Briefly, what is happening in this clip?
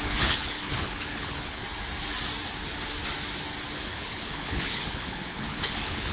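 Thermoforming vacuum packaging machines running in a production hall.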